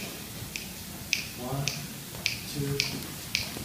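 Fingers snapping a steady beat, a little under two snaps a second, counting off the tempo just before a jazz combo starts to play.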